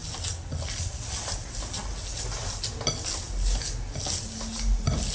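A hand kneading minced meat with spices in a ceramic bowl: repeated soft squishes and small clicks and knocks against the bowl.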